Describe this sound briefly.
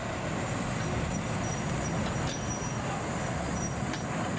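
Scania 164G tractor unit's V8 diesel engine running as the truck pulls away at low speed.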